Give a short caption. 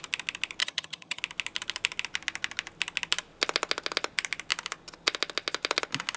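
Fast typing on a KZZI K75 Pro 75% mechanical keyboard with linear switches, which the typist takes for red switches.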